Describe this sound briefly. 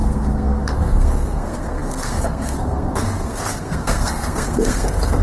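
Small metal lathe running at high spindle speed with a freshly faced faceplate mounted, a steady low motor-and-gear hum with scattered light clicks.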